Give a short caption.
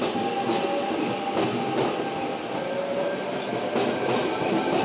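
Kintetsu electric train moving through the station: a motor whine that glides in pitch, with many clicks of the wheels over rail joints.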